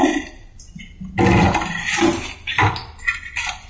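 A few short, irregular scraping and clattering noises from a metal spatula handled against a steel kadhai of koftas frying in oil. The louder ones come in the middle and near the end.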